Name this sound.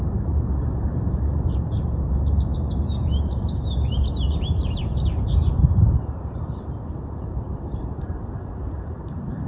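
bird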